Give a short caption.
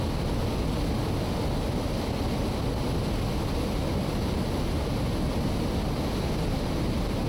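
Water discharging through an open dam spillway: a loud, steady rush of falling water.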